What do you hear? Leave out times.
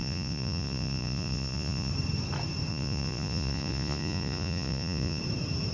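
Steady, unbroken high-pitched drone of insects shrilling in chorus, over a steady low rumble.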